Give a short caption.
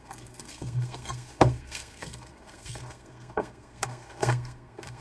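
A cardboard box of trading-card packs being opened and handled: scattered light taps, knocks and rustles.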